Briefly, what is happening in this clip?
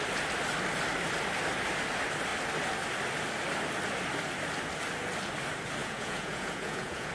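Large audience in a hall applauding loudly and steadily.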